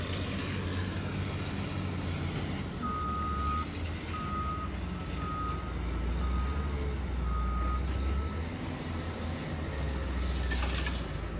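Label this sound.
heavy vehicle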